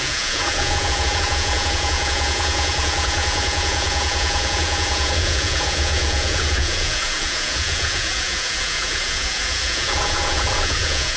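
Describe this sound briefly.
Bambu Lab 3D printer running a print: a steady whir and low hum.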